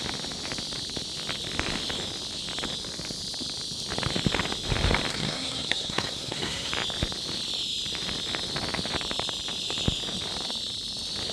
kill van kull staten island
waves and boat - hydrophone recording